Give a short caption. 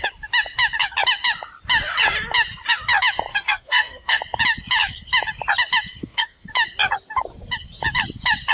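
A flock of Eurasian coots calling.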